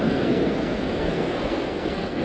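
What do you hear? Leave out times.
Ocean surf washing up a sandy beach: small waves breaking and foam rushing over the sand, the noise swelling and easing as each wave comes in, with wind buffeting the microphone.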